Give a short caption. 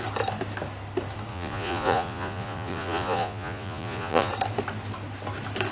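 Heavy-duty cylinder-arm sewing machine stitching leather slowly.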